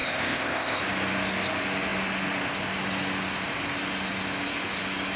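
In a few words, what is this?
diesel train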